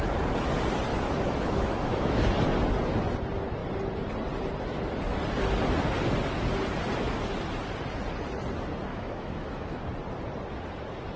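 Steady rushing noise like surf and wind from a documentary trailer's soundtrack. It swells about two seconds in, and a faint held low tone sits under it in the middle.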